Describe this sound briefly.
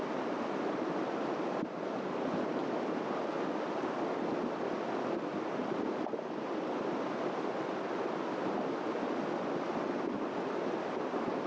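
Steady rushing of a mountain stream running fast over rocks.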